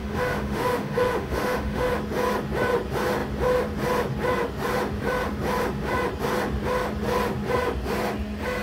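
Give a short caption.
Custom-built VzBoT 3D printer printing at 1000 mm/s.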